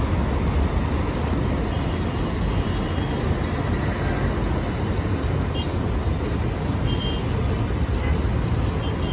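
Steady noise of jammed road traffic: buses, trucks and cars idling and creeping in a queue, with a constant low rumble.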